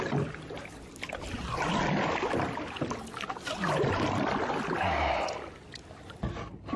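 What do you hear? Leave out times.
Canoe hull breaking through lake ice about an inch thick.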